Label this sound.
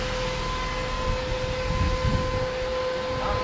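motorhome engine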